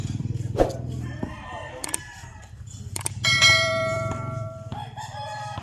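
A rooster crowing, its loudest call about three and a half seconds in, with a few sharp thuds of a basketball bouncing on the concrete court.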